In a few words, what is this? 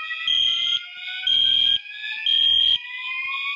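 fire alarm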